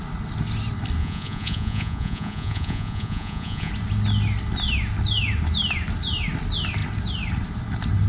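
Footsteps walking on a paved park road. In the middle stretch a bird sings a quick run of about seven downslurred whistles, each falling in pitch.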